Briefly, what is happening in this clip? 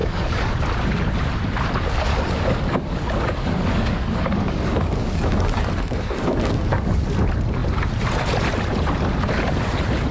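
Constant wind buffeting the microphone over water rushing and splashing along the hull of an RS600 trapeze dinghy beating to windward at speed. The sound is steady and loud throughout, with quick gusty flutters.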